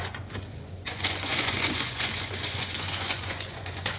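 Thin plastic bag crinkling as it is handled, starting about a second in and lasting about three seconds.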